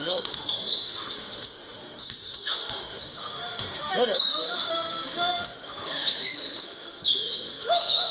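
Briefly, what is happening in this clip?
A basketball being dribbled and bouncing on a hardwood gym floor during play, the impacts coming irregularly. Spectators' voices and shouts echo through the large gym.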